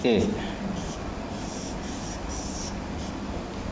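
Marker pen writing on a whiteboard: several short, faint scratchy strokes as a formula is finished and boxed.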